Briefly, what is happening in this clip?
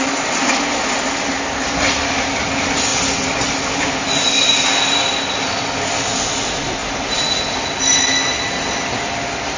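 Steady workshop machine hum.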